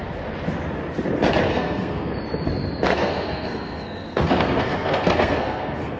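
Fireworks going off: a continuous rumble and crackle of many distant bursts, with sharp loud bangs about a second in, about two and a half seconds in, and several more between four and five seconds in. A thin high whistle sounds faintly through the middle.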